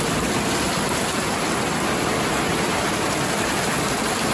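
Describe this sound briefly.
Heavy rain falling steadily.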